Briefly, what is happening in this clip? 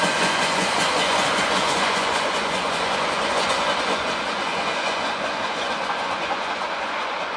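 Freight train wagons, tank cars and covered hoppers, rolling past on steel wheels that clatter over the rail joints. The noise holds steady.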